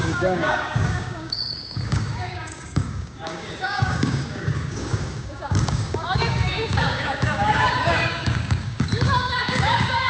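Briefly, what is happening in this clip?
A basketball being dribbled on a hardwood-style gym floor, with sneakers giving short high squeaks now and then, amid players' voices.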